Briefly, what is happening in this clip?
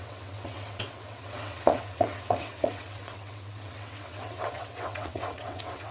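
Risotto sizzling and simmering in an aluminium pan while a wooden spoon stirs through the rice, with a steady low hum underneath.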